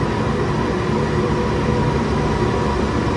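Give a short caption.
Cable-car winding machinery running: the big sheaves and the always-moving haul cables give a steady whirring rumble with a few held humming tones.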